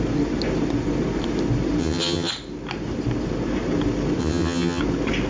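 Small plastic collectible figure being handled and its parts fitted together: light plastic ticks and rubbing, with two sharp clicks close together just under two and a half seconds in, over a steady low hum.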